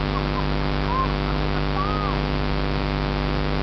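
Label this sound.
hum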